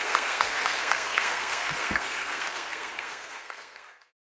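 Audience applauding at the end of a talk: a dense patter of many hands clapping that thins and fades out about three and a half seconds in.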